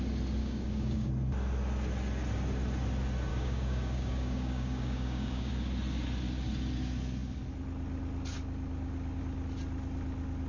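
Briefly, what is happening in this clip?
Kubota LX2610 compact tractor's three-cylinder diesel engine running steadily.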